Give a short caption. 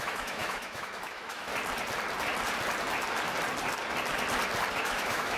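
Audience applauding.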